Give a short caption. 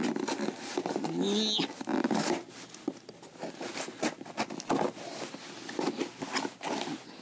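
Cardboard shipping box sealed with packing tape being opened by hand: scraping, crinkling and irregular clicks as the tape is picked at, cut and pulled.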